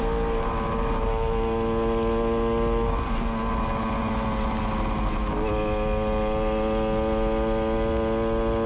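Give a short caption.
Tomos moped's small two-stroke engine with a Tecno Bullet exhaust, buzzing steadily under way.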